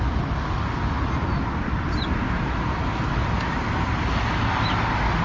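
Steady road-traffic hum and rumble, with a few faint short high squeaks about every second or two.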